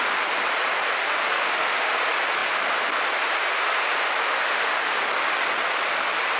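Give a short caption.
Sandan Falls, a three-tiered waterfall, running: a loud, steady rush of falling water that does not change.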